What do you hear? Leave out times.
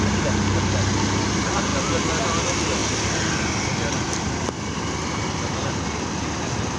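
A bus engine running as the bus passes close by.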